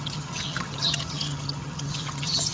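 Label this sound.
pouring water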